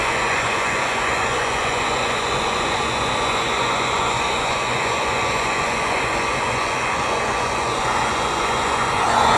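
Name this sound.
heat gun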